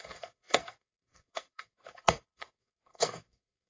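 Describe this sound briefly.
Sharp plastic clicks and taps as the buttons are pried out of a HOLT HT-IR steam iron's plastic handle with a thin screwdriver.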